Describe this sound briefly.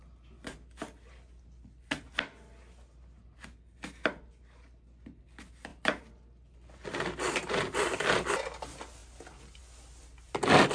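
Work sounds at a fish-shaped bread (bungeoppang) stall: scattered sharp clicks and knocks of tools against the baking molds.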